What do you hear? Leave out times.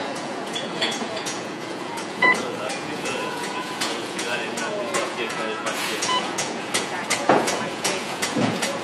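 Coinstar coin-counting machine taking in and counting a batch of 50p coins.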